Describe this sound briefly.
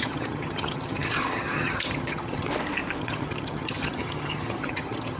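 Close-miked chewing and biting of a nasi ambeng rice platter, with many short crunchy clicks scattered throughout, over a steady low hum.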